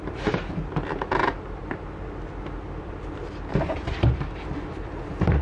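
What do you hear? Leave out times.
Cardboard product boxes handled by gloved hands.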